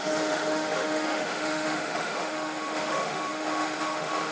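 Cooling fans of a 2.5 kW Screen Service TV transmitter running, a steady rush of air with a constant hum of a few tones.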